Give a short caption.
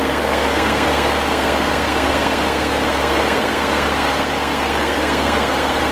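Hürlimann D70 tractor's diesel engine running steadily while driving, heard close from the driver's seat.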